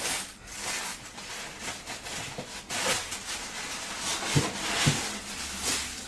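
Plastic wrapping rustling and crinkling in irregular bursts as a wrapped statue base is handled and lifted out of its packing box, with two soft knocks past the middle.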